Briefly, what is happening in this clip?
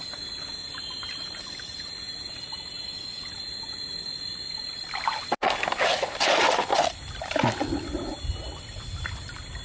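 Stream water sloshing and splashing as an iron bar is worked into the gravel bed and sediment is scooped up by hand.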